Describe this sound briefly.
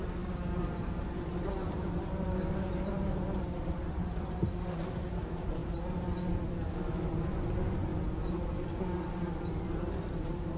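A swarm of wasps buzzing continuously, many wing-tones wavering in pitch at once.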